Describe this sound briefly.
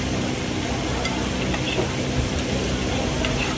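Sauce bubbling and sizzling in a frying pan, with light clicks of metal tongs and a spoon against the pan as pieces are laid in and sauce is ladled over them.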